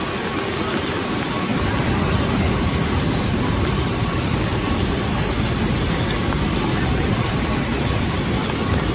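Steady rain falling on a city street, with a low rumble of traffic underneath.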